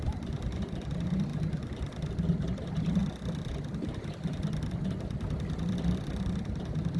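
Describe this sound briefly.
Engines of the high-speed boat Thunder Child, a steady low drone as it runs at speed across the water.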